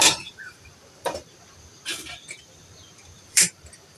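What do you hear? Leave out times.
Scattered scrapes and sharp clicks of dry kindling sticks being handled and laid in the firebox of a clay wood-burning stove as the fire is laid and lit.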